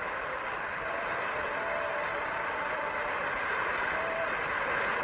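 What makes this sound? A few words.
applause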